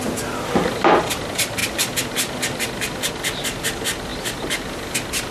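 Hake brush strokes on watercolour paper: short, quick dabs repeating about four or five times a second, after one sharp tap about half a second in.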